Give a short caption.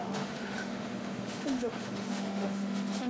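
Store ambience: a steady hum under scattered faint voices.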